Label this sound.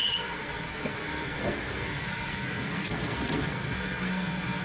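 whistle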